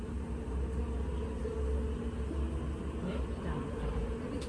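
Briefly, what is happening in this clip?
Muni Metro Siemens S200 light-rail train pulling into an underground station.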